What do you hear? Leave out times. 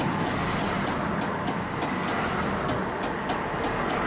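Steady engine and running noise of a city route bus heard from inside, with scattered faint clicks.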